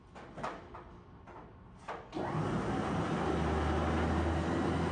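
Electric Ramsey winch on a wrecker boom running steadily, winding in cable to raise the boom. It starts about two and a half seconds in, after a few light clicks and knocks, and runs at an even level with a low hum underneath.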